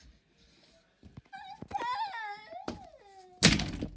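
A child's drawn-out wailing cry, high and sliding down in pitch, followed near the end by a single loud thud.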